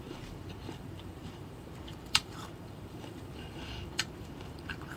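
Chewing crisp fruit with the mouth closed: a few sharp crunches, one about two seconds in, another about four seconds in and two small ones near the end, over quiet room tone.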